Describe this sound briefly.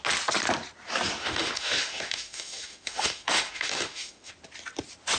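A deck of tarot cards being shuffled by hand: a long run of quick soft clicks and slaps with short pauses.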